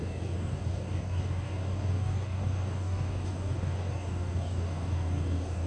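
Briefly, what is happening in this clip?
CAT D6R XL crawler bulldozer's diesel engine running under load as the blade pushes a pile of soil, with a strong low drone.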